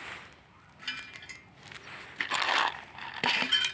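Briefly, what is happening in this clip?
Handling noise: scattered short clinks and rattles.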